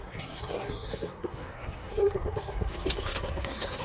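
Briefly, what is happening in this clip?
Chickens clucking faintly in short runs of notes.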